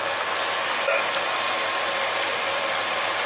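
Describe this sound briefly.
Chicken in red curry paste and coconut cream simmering steadily in a frying pan as thin coconut milk is poured in.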